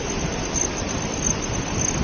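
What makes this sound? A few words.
insect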